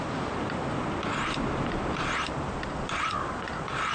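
Steel folding-knife blade drawn across the ceramic hone of a field sharpener set at 20 degrees, honing the edge. It gives short scraping strokes, about one a second.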